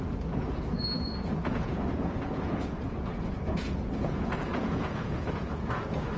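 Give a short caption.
Inside the Hankai Tramway Mo 161, an 88-year-old tram with nose-suspended (tsurikake) traction motors, running along the track: a steady rumble of motors, gears and wheels with occasional knocks.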